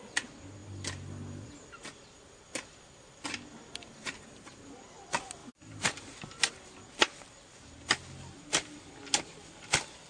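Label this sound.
hoe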